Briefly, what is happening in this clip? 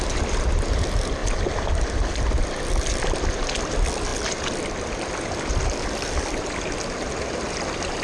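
River water running steadily over stones and shallows.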